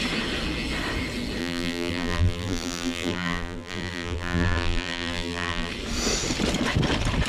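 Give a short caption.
Mountain bike riding down a dirt trail: tyres rumbling over the ground, the bike rattling and knocking over bumps, and wind on the microphone.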